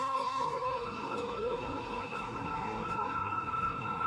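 Fire engine on an emergency run sounding its warning signal continuously: a loud, sustained chord of horn-like tones whose pitch slowly falls, over the rumble of traffic.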